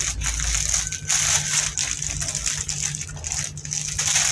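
Clear plastic shirt packaging crinkling and rustling irregularly as it is handled.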